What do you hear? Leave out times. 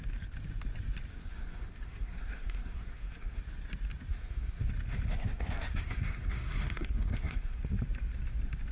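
Dog sled running over a packed snow trail: a steady rumble and hiss from the sled's motion.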